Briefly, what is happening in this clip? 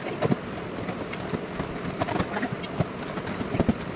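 Glass jars with clip-down buckle lids being lifted out of a cardboard box and set down: scattered light clinks and knocks with cardboard rustling over a steady background hiss.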